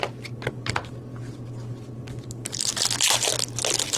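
A few light clicks of trading cards being handled, then from about two-thirds of the way in a foil card-pack wrapper crinkling and tearing as it is ripped open.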